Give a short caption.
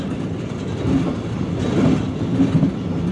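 Autozug car-transport train running on the rails: a steady rumble with a busy clatter of irregular knocks.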